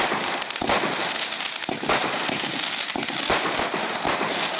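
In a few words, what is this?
fireworks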